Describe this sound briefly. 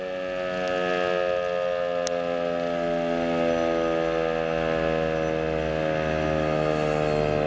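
A fire-station alarm siren gives a long, steady wail that sinks slowly in pitch, greeting the arriving fire engine.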